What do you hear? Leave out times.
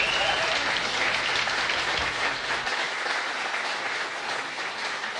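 Live audience applauding between songs, slowly dying away.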